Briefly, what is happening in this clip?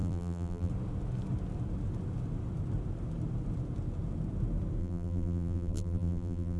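Cabin noise of a 2024 Volvo XC40 B3, a mild-hybrid petrol four-cylinder, driving on a wet road: a steady low rumble of engine and tyres with a hiss of water spray from the tyres.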